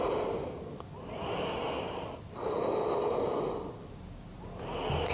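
A woman breathing slowly and audibly during a held yoga pose. There are about four long, soft breaths in and out, each one to two seconds long, with short pauses between them.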